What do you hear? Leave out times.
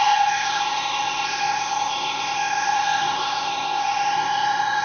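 DeWalt benchtop thickness planer running, a steady electric motor whine.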